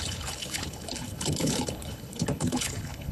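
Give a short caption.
Wind and water against a small outrigger fishing boat at sea.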